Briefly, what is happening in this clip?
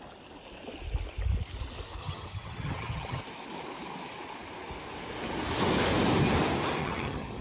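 Small waves washing in over the shallows, with gusts of wind buffeting the microphone.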